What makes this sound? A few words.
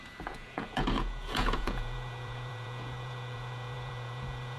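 electric hum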